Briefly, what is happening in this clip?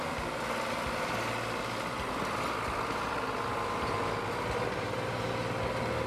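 The four-cylinder GM diesel engine of a 1945 Allis-Chalmers HD-7 crawler tractor running steadily as the tractor drives and turns, its note shifting slightly now and then.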